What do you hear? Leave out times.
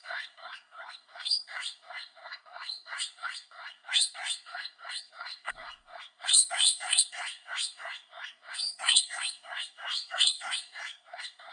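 Guinea pig wheeking.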